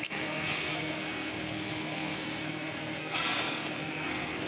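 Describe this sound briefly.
TIG welding on a steel pipe: a steady hum and hiss from the welding machine and the burning arc.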